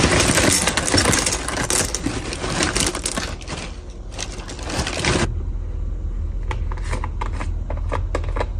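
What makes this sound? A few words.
clatter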